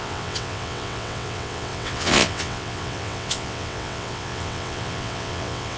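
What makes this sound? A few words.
room noise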